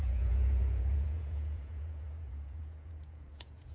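A deep rumble, loudest in the first second and slowly fading, then a single sharp click near the end as a plastic side-release buckle on a strap snaps shut.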